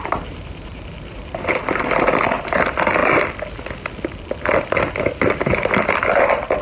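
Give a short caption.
Clear plastic bag of loose dried fruit tea crinkling as it is handled. It comes in bouts.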